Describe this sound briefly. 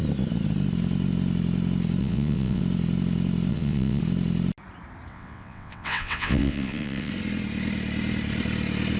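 BMW S1000RR inline-four superbike exhausts.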